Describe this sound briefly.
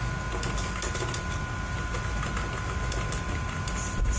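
Typing on a computer keyboard: a run of irregular key clicks.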